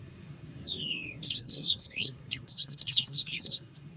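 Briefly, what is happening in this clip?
Yellow-fronted canary (Mozambique canary) singing.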